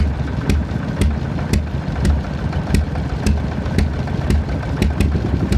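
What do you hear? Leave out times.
Small single-cylinder hopper-cooled stationary engine running with a regular chugging exhaust beat.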